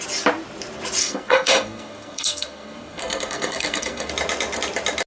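A kitchen knife slicing raw chicken breast on a wooden cutting board: a few sharp, separate knocks of the blade on the board. About three seconds in, a wire whisk starts beating a creamy batter in a glass bowl, a rapid, steady clatter of metal against glass.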